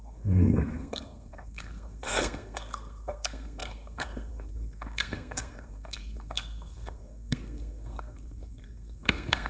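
Close-up biting and chewing of a frozen ice cream bar on a stick, with many short wet mouth clicks and a few louder crunching bites. A brief low hum comes about half a second in.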